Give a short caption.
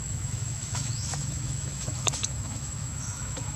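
Steady high-pitched insect drone from the forest.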